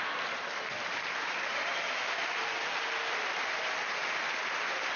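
Large theatre audience applauding steadily in response to a punchline in a live comedy sketch.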